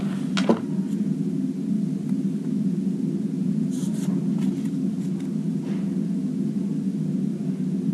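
A steady low hum, with a few short rustles and scrapes of cardboard flashcards being handled and swapped, the clearest about half a second in and around four seconds in.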